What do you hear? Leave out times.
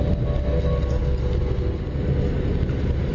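Steady low rumble of a car driving on the highway, its engine and tyre noise heard from inside the cabin.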